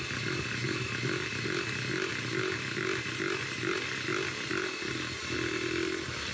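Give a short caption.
Hand-held electric mixer running on low speed, its beaters churning a thin cake batter in a plastic bowl.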